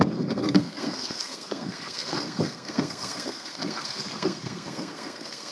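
Kayak paddle strokes in the sea, an uneven run of splashes and drips with water slapping the plastic hull, loudest in the first second. A steady high hiss and wind on the microphone lie under it.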